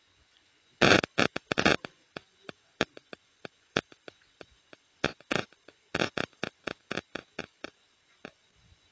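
Steel spoon clinking and scraping against a steel bowl and plate while dal is spooned over rice. The clinks come quickly and loudest about half a second in, then as scattered single clicks until near the end.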